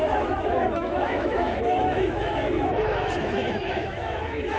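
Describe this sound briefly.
Crowd of protesters shouting together, many voices overlapping without a break.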